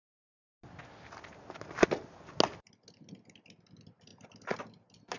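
Softball fastball pitch after about a second of silence: two sharp smacks about half a second apart, the pitcher's windmill release and the ball popping into the catcher's mitt.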